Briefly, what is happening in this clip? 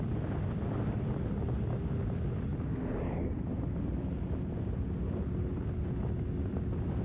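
Sea-Doo personal watercraft running steadily at speed: a low engine and jet-pump drone with a steady hum, mixed with wind rushing over the microphone.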